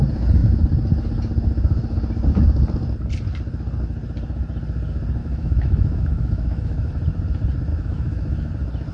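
Small wooden fishing boat's inboard engine idling: a steady low rumble.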